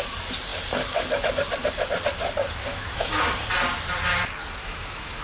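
An animal calling in a quick run of short notes, about nine a second, then a longer rattling call, over the steady sizzle of onion-tomato masala frying in a pan as it is stirred.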